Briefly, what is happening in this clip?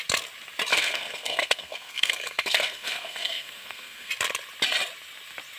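Sea snail shells clattering and clicking against one another and against a metal spoon, basin and pot as they are scooped up and tipped into the pot. There are a few separate rattling bursts and sharp knocks.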